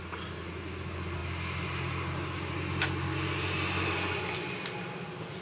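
A car driving past, its tyre and engine noise swelling to a peak and fading away, over a steady low hum, with a couple of short clicks near the end.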